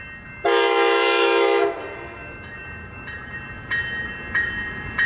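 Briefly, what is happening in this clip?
Locomotive horn sounding for a grade crossing: a long blast, a very short blast and another long blast, over the steady ringing of crossing bells.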